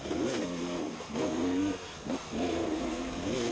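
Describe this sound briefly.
Dirt bike engine revving up and dropping off again and again as the rider opens and closes the throttle, about five surges with short quieter dips between them.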